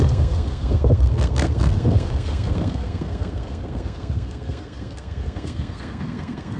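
Riding noise from a fixed-gear bicycle on Panaracer Gravelking EXT gravel tires over a rutted, sandy dirt road. Steady wind on the microphone runs through it, with repeated knocks and rattles as the bike jolts over the ruts.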